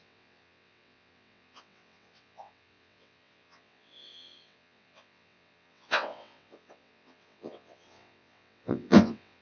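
Handling noise: scattered light clicks and knocks, with a louder thump about five and a half seconds in and another pair of thumps around eight and a half seconds in.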